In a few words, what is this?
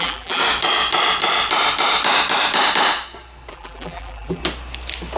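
hammer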